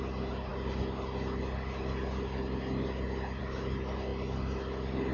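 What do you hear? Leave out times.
Sailboat's auxiliary engine running steadily under way at a constant speed, a low, even drone.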